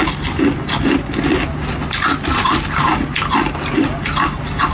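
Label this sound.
ice chewing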